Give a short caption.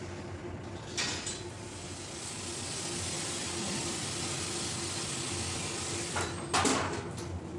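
Gas torch hissing while hot glass is worked, with scattered sharp clinks of steel glassworking tools against the glass and the metal rod.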